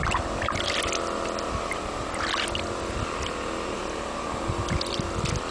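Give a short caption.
Miniature schnauzer wading in shallow water.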